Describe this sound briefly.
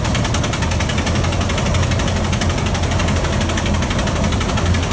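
1911 Big Four Gas Traction tractor's large four-cylinder engine running with a rapid, steady chuffing beat as the tractor drives on its steel wheels.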